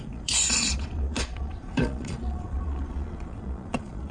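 Aluminium beer can opened by its ring tab: a crack and a short hiss of escaping gas, then a sharp click and, about half a second later, a louder knock, with a faint tick near the end.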